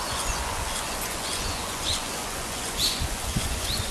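Small birds chirping: short arched chirps, scattered a second or so apart and coming faster near the end, over a low rumble.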